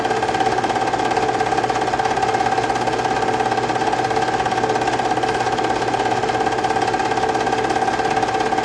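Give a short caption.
Film projector running during a home-movie transfer: a steady mechanical whir with a constant hum.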